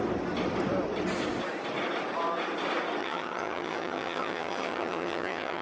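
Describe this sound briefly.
B&M hyper coaster train running along its steel track, a steady rolling rumble from the wheels, with voices mixed in.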